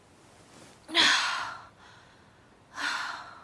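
A young woman's voice sighing twice, breathy exhalations about half a second in and again about two and a half seconds in, the first the louder.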